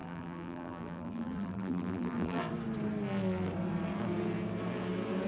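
Several race-car engines running at once on a speedway, their pitches rising and falling as the cars accelerate and lift off, getting louder about one and a half seconds in.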